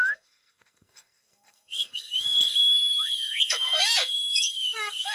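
A rose-ringed parakeet whistling. A short steady whistle comes at the start, then a long high whistle held for over three seconds, with several quick rising-and-falling calls over it near the end.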